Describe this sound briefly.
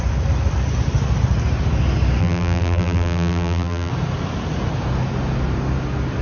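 Road traffic.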